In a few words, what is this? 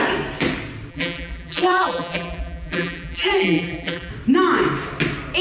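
breathing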